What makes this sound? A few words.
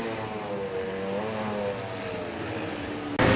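motorcycle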